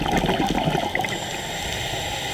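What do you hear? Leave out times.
Scuba exhaust bubbles underwater.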